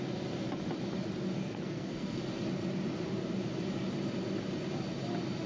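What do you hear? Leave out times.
Steady rush of airflow over the canopy inside an ASW 27 glider's cockpit during a low, fast approach to the runway.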